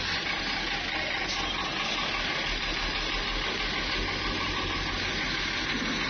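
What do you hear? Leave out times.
Toyota DA100 crane tow truck's engine idling steadily.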